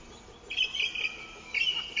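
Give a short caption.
Small birds chirping and trilling in repeated short phrases.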